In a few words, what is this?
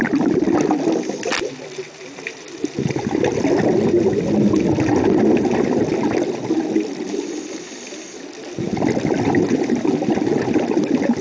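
scuba bubbles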